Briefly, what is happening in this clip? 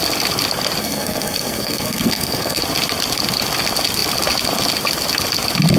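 Underwater sound picked up by a snorkeller's camera: constant faint crackling clicks and a steady high whine.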